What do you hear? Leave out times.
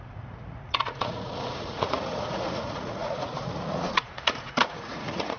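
Skateboard wheels rolling on concrete and asphalt.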